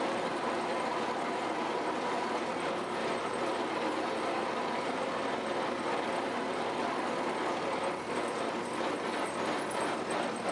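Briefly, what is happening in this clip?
Continental Richard CD6M crawler bulldozer under way, heard from its seat: the diesel engine running steadily with the steel tracks clattering as it travels.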